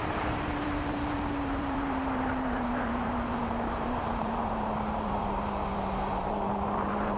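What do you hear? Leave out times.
A 600cc inline-four sport bike engine running hard at speed over heavy wind noise. Its note climbs and falls slowly with throttle, with a few small steps in pitch.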